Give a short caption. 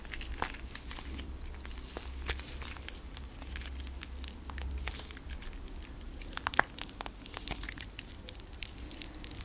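Close-miked ASMR hand sounds: hands rubbing and pressing together in a dense run of small crackles and sticky clicks.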